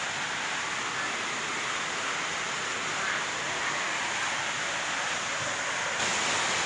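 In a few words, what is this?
background noise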